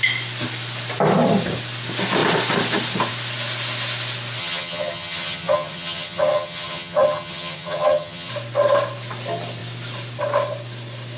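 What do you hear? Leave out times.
Sautéed vegetables sizzling in olive oil in a skillet, with a few knocks of pan and utensil.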